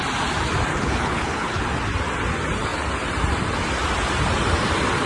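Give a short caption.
Steady hiss of sea surf washing onto a beach, with wind rumbling on the microphone.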